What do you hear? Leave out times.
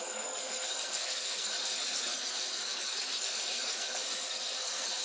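Five-axis CNC machining center cutting metal, a steady machining noise.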